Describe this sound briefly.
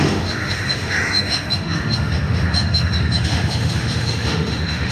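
Several birds calling, with rapid trains of short, high chirps throughout.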